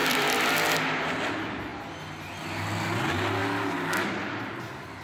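Grave Digger monster truck's supercharged V8 engine running and revving as it drives over the dirt. The revs rise about two and a half seconds in.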